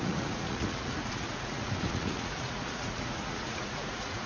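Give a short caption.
Steady rain falling on a hard wet surface.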